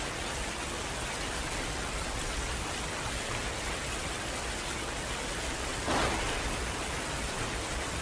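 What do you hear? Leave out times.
Heavy rain falling steadily, a dense even hiss.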